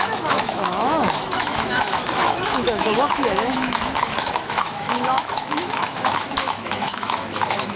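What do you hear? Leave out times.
Horses' hooves clip-clopping on a paved stone street as several mounted horses walk past, a steady run of many overlapping hoof strikes.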